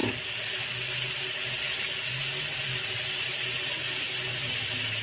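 Chicken and tomato masala sizzling steadily in a wok, with a low hum underneath.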